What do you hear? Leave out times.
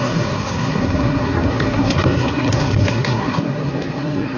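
Eggs frying in oil in a pan, a steady sizzle, with taps and scrapes of a wooden spatula against the pan.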